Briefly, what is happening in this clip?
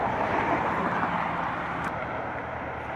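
Street traffic.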